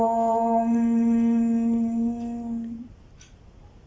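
A woman's voice chanting a long, steady 'Om' on one held note, closing into a hum a little under a second in and fading out about three seconds in.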